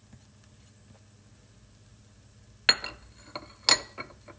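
Ceramic plate and utensil clinking: after a quiet stretch of about three seconds, a quick run of six or so sharp clinks and knocks, the loudest near the end.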